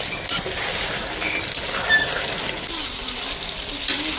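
Curry sizzling in an iron kadai over a wood fire while a metal spatula stirs it, knocking sharply against the pan three times.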